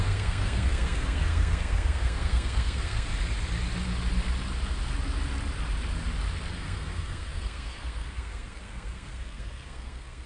hässliche verkommene platten-beton-stahl brunnenanlage als vermeintliche architektonische zierde des überdimensionierten platzes, plätschern im wind
soundmap nrw:
projekt :resonanzen - social ambiences/ listen to the people - in & outdoor nearfield recordings